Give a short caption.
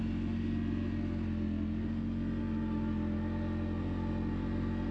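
ATV engine running at a steady, moderate speed while the machine is ridden through snow.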